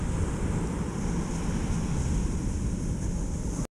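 Wind buffeting the action camera's microphone in a loud, uneven rumble, with the hiss of breaking surf behind it; it cuts off abruptly near the end.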